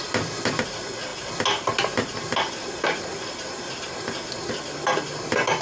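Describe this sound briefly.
Metal clicks and clinks of a steel shaft being worked back and forth by hand in a bushing of a Harley-Davidson Sportster's aluminium crankcase, lapping it in with grinding compound.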